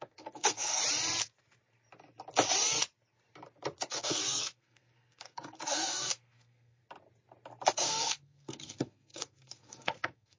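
Cordless drill-driver backing screws out of a wooden board in about five short runs of under a second each, with faint clicks between them.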